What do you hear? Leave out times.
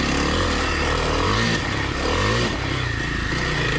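Kawasaki KLX300R dirt bike's single-cylinder four-stroke engine running continuously, its note rising and falling again and again as the throttle is opened and closed.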